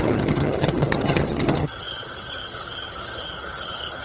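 Horse hoofbeats fading away, then a sudden change to faint night ambience: crickets chirping in a steady pulse, a few chirps a second.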